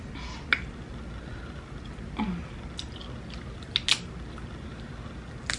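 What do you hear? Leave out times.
Close-miked eating sounds.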